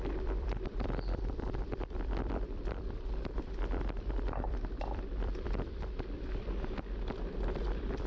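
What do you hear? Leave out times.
Bicycle rolling over cobblestones, a dense steady rattle, under heavy wind noise on the microphone.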